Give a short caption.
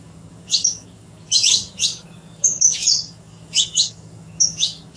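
Saffron finch singing.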